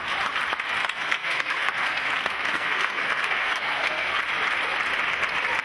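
Theatre audience applauding: a dense, steady spread of many hand claps.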